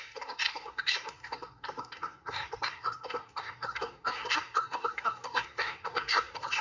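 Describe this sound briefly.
Chukar partridge calling: a rapid, unbroken run of short chuk notes that goes on throughout.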